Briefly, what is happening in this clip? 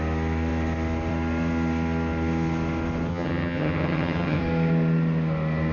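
Outboard motor of a small fishing panga running at speed, a steady engine note over the rush of the hull through the water.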